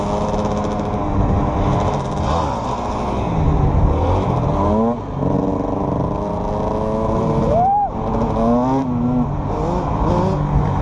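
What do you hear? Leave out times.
Yamaha YFZ450 sport quad and dirt bike engines revving up and down through the gears as they ride close together, with wind noise on the microphone.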